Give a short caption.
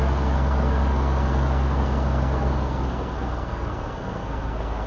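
Van's RV-10's six-cylinder Lycoming piston engine and propeller running at taxi power, heard from inside the cabin.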